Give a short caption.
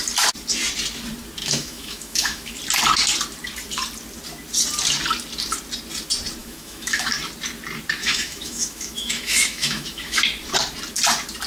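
Hands swishing and splashing bok choy leaves in a stainless steel bowl of water, in scattered sharp splashes and drips.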